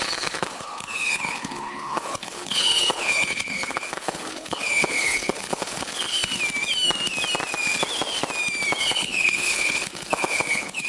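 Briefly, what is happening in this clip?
Fireworks going off without a break.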